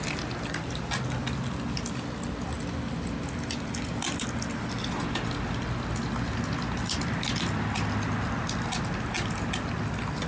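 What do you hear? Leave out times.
German Shepherd puppy chewing raw chicken, with irregular wet crunches and clicks of teeth on meat and bone.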